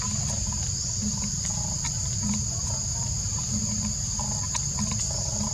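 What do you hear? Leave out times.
Steady, high-pitched insect chorus, a continuous buzz in two pitches, over a low background rumble.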